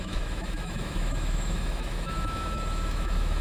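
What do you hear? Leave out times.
Helicopter's turbine engine and rotor running on the ground after landing, a steady whine over a heavy low rumble, heard through the open cabin door.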